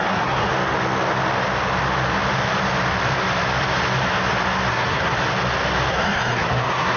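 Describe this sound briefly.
C-130H Hercules' four Allison T56 turboprop engines running steadily on the ground, a continuous propeller drone with several steady low tones and a thin high whine.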